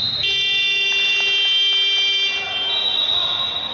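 Gymnasium scoreboard buzzer sounding one steady, harsh tone for about two seconds as the game clock runs out to zero, signalling the end of the basketball game.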